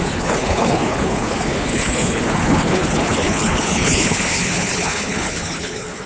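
Steady road traffic noise, fading out over the last two seconds.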